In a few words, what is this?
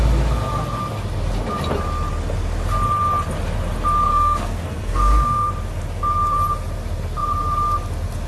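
motor grader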